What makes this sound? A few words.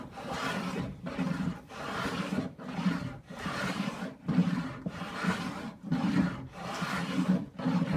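hand plane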